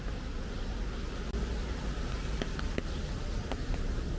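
City street ambience in the rain: a steady hiss over a low rumble of traffic, with a few sharp ticks a little past the middle.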